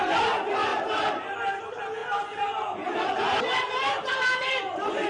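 A crowd of men shouting over one another in a heated argument.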